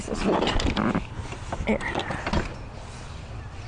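A few sharp clicks and knocks, the two loudest close together past the middle, from a seat being fitted onto its metal mounting bracket, with low voices at the start.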